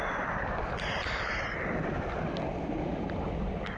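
Wind buffeting the microphone over surf washing against shoreline rocks, a steady rushing noise that swells a little in the middle, with scattered sharp ticks.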